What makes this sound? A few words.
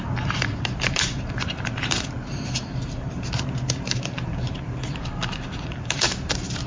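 plastic wrapper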